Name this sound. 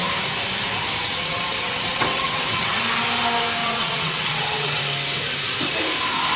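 water tap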